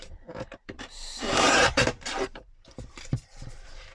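Kraft card being slid and rubbed across a plastic paper trimmer board, with a loud rasping scrape for about a second near the middle. Sharp clicks follow just after it, with light rustles and taps either side.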